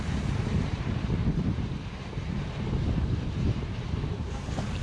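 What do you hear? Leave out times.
Wind buffeting the microphone over the wash of water along a sailboat's hull as it moves through the bay.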